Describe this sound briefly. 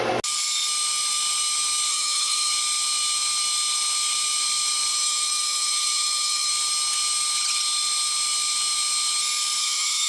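Metal lathe turning a large steel bar, the tool cutting and throwing chips, with a steady high-pitched whine.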